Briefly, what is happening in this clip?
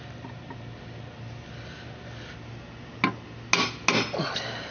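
Hammer striking a punch held against the mower deck, marking the mounting holes before drilling.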